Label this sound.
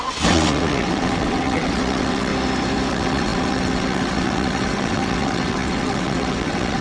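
car engine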